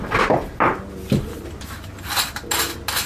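Metal tools being rummaged through and picked up on a workbench while looking for a screwdriver: a few sharp knocks and clinks about half a second in, then a quick run of light rattling near the end.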